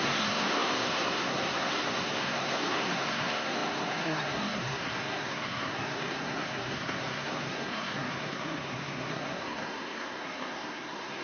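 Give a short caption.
Small boat's outboard motor running steadily.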